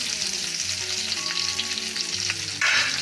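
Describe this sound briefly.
Stuffed whole brinjals frying in hot mustard oil in a nonstick pan, with a steady sizzle and fine crackling.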